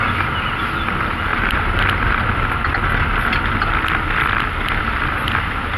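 Car driving on a rough, patched mountain road, heard from inside the cabin: steady low road and engine rumble, with scattered light clicks and ticks from the uneven surface.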